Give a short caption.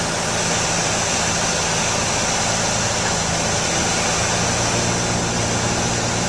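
Piper Warrior III's four-cylinder Lycoming engine and propeller droning steadily, heard from inside the cabin.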